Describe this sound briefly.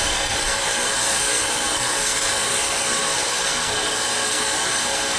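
Electric pressure washer rinsing a car windshield.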